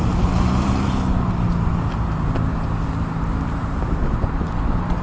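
Road traffic: car engines and tyres making a steady low rumble.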